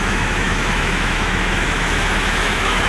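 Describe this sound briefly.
Busy road traffic: a steady stream of motorcycles and cars passing close by on a multilane road, with a low engine rumble under the constant tyre and engine noise.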